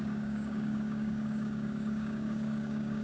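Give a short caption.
Light single-engine propeller plane's piston engine running steadily while taxiing, a loud even drone.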